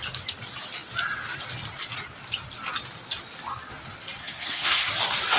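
European goldfinches pecking at seed on feeding trays: scattered light clicks. A short burst of hissing noise comes at the start and another about five seconds in.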